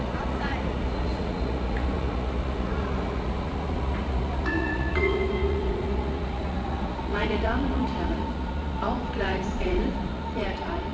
berlin main station, hall - walk, lowest to highest level
binaural recording of a movement from the lowest platforms to the top level of the station.
Berlin, Germany